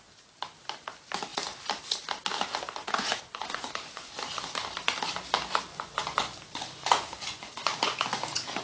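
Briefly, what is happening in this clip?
Plastic spoons stirring thick, sticky glue mixtures for slime in small plastic tubs: a quick, irregular run of clicks and taps of spoon against plastic.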